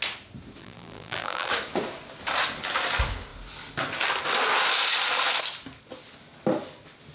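A plastic packet crinkling and rustling in several bursts, the longest lasting over a second, with a few sharp knocks among them, one of the loudest near the end.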